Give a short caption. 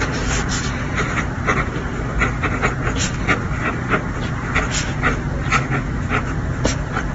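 Stub nib of a Delta Duna fountain pen writing on lined notepad paper: a faint, quick run of short scratchy strokes as letters are formed. The nib has light feedback on the paper but glides without catching.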